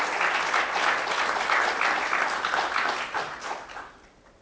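Audience applauding, many hands clapping, then dying away about four seconds in.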